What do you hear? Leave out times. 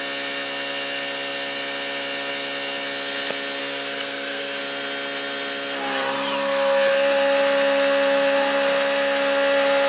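PM-25MV benchtop milling machine converted to CNC, its spindle running with a steady whine while an end mill cuts aluminium soft jaws.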